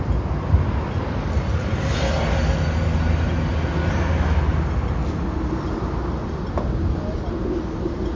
Rue Verheyden, Gare de l'Ouest, Molenbeek-Saint-Jean, Bruxelles - Weststation/Rue Verheyden-Ambiance
Multiple layers of the soundscape of Rue Verheyden near Weststation. The regular pulse of the train in the distance, traffic, birds, people walking, talking, wind and trees.
Anderlecht, Belgium, 15 October 2016